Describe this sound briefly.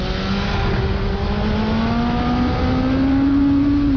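Kawasaki Z750's inline-four engine through a full carbon aftermarket exhaust with the dB killer removed, under way on the road.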